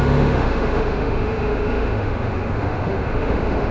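BMW G 310 GS single-cylinder motorcycle engine running at low speed on a rough dirt street, with road and tyre noise.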